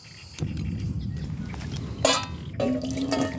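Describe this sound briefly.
A few clicks and knocks.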